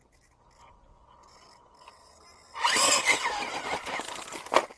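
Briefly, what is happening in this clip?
RC rock crawler's brushless motor and geared drivetrain whining as it crawls over rock, in stop-start spells: a steady run, a short burst, a long steady stretch.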